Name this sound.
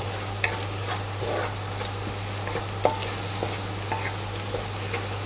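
frying garlic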